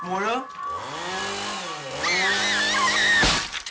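A voice making a long, drawn-out buzzing vocal noise that wavers in pitch, ending in a sharp bang about three and a half seconds in.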